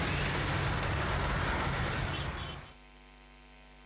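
Steady outdoor rumble and hiss that cuts off suddenly about three seconds in, leaving a faint steady electrical mains hum.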